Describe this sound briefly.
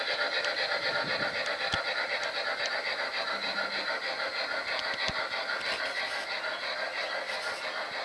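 Gauge 1 model freight train running on garden track: a steady, fast rhythmic clatter of wheels on rail, fading slightly as the cars move away.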